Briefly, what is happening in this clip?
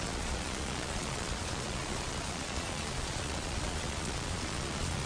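Steady rain falling.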